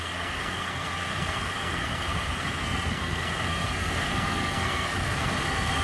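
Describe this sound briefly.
New Holland TM120 tractor's diesel engine running steadily while ploughing.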